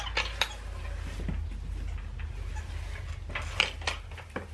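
A water bowl being handled: a few sharp knocks and clatters, the loudest near the end, over a low steady rumble.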